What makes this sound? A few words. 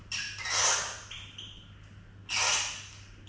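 mouse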